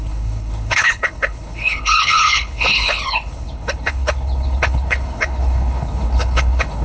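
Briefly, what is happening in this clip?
Serama bantam chickens.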